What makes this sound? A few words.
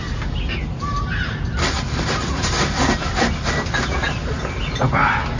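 soil handling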